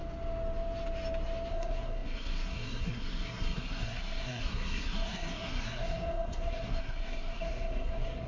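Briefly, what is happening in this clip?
John Deere 6230 tractor heard from inside the cab, its engine running steadily under load pulling a subsoiler through the ground.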